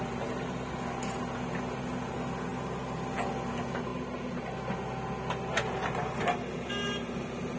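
JCB 3DX backhoe loader's diesel engine running steadily under load while the backhoe bucket digs soil, with a few short knocks from the bucket and arm.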